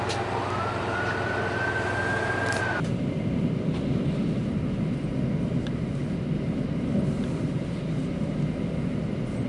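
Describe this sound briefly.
A freight train hauled by an ÖBB electric locomotive runs through the station, its steady hum joined by an electric whine that rises, falls and rises again.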